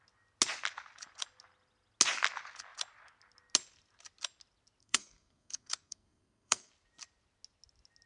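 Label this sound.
suppressed rifle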